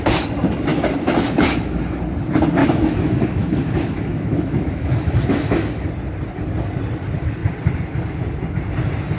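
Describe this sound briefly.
Railway coaches rolling slowly past with clatter of wheels over rail joints.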